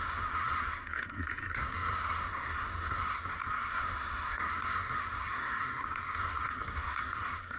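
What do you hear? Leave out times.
Mountain bike ridden along a rough dirt track: a steady rush of wind and tyre noise over a low rumble, broken by frequent sharp clicks and rattles as the bike jolts over stones.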